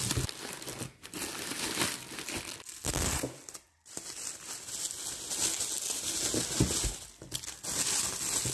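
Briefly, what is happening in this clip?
Plastic mailer bag and bubble wrap crinkling and rustling as they are handled and pulled off a boxed package.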